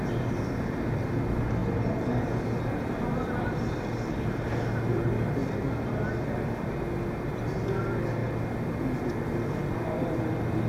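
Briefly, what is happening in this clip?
Steady low hum of a large indoor hall's ventilation, with faint indistinct voices of people talking at a distance.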